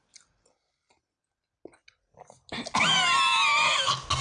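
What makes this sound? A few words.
cough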